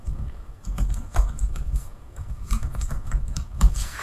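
Typing on a computer keyboard: an irregular run of quick key clicks as a word is typed.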